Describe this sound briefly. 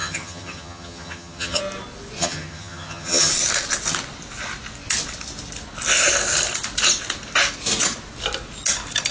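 Close-up eating sounds of a person biting and chewing pieces of marinated crab: irregular wet clicks and crunches of shell and flesh.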